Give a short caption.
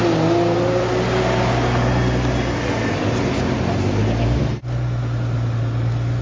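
Nissan GT-R's twin-turbo V6 running at low speed with a steady hum and road noise as it rolls out of the pit lane.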